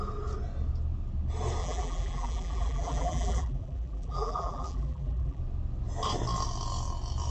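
A man snoring: a series of about five snores, several lasting a second or two, with short pauses between them.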